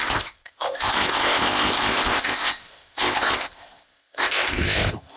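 Plastic shopping bags and packaging rustling and crinkling in several bursts as bought goods are handled and packed, with a low thump about five seconds in.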